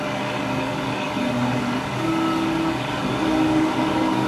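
Metal lathe running under power, its spindle turning while a threading insert, fed by a stepper-driven leadscrew, takes a light repeat pass along an M8 thread and removes very little metal. A steady machine hum, with a faint whine that shifts pitch a few times.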